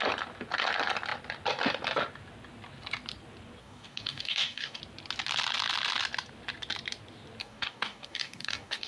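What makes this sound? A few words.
candy wrapper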